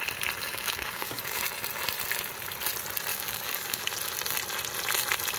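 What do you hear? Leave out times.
Battered food deep-frying in a small pot of hot oil.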